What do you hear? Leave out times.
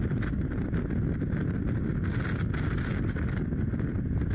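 Steady rumble and hiss of a moving vehicle, with wind noise, running unbroken; the higher hiss grows and fades in patches.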